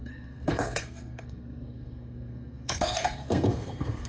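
Kitchen utensils clinking and clattering against a stainless steel skillet and a metal strainer bowl, in a short burst about half a second in and a longer one around two and a half seconds in.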